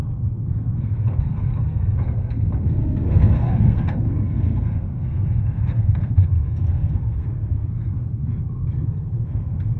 Lithuania, soviet cars museum/ fence
soviet cars museum near Moletai, Lithuania. the atmosphere...hm, the sound of fence through contact mics shows the atmosphere best of all
Molėtų rajono savivaldybė, Utenos apskritis, Lietuva, 26 October 2019, 11:00